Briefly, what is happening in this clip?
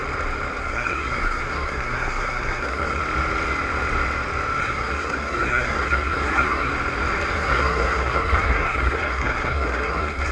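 Suzuki ATV engine running steadily while riding a dirt trail, with a low rumble of wind and trail noise on the microphone.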